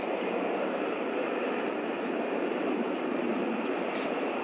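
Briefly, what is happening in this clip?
Steady, loud rushing background noise picked up by the outdoor nest camera's microphone.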